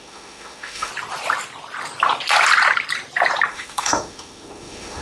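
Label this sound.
water splash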